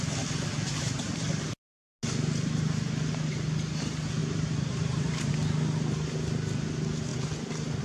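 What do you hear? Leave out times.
Steady low engine hum over a wash of outdoor noise.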